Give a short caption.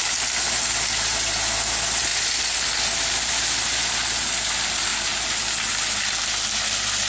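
Dump truck engine running steadily while the raised bed tips out a load of gravel.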